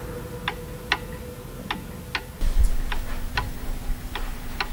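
Clock ticking, about two ticks a second, over a faint steady hum, with a short low thud about two and a half seconds in.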